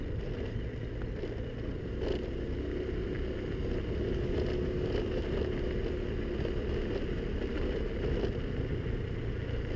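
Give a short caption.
Honda scooter running steadily on the move, with a constant rush of noise and a few sharp knocks and rattles along the way.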